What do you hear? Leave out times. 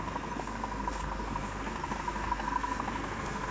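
Vehicle engine idling steadily, with a constant high whine over it and a few light clicks.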